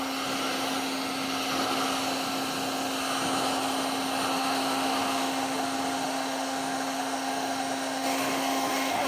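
Black+Decker electric heat gun running steadily: a constant rush of air with a steady hum under it, as it heats paint protection film being worked over a door edge.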